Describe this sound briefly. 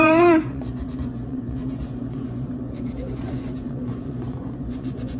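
Crayon scratching across paper in soft strokes, over a steady low hum.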